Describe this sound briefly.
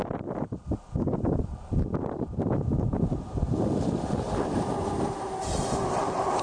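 ZSSK Cargo class 131 two-section electric locomotive passing close by.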